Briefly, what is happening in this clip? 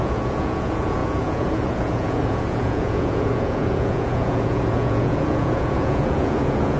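Steady loud hum of spray-shop machinery, a low motor drone under an even rush of air, with no change in pace.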